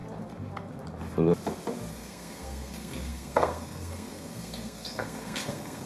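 Pork chops frying in a pan, a steady sizzle, with a few sharp knocks of a spoon against a metal pot, the loudest about three seconds in.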